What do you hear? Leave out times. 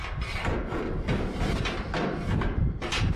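Steel hog-trap and trailer gate being handled: repeated metal knocks, clanks and chain rattles.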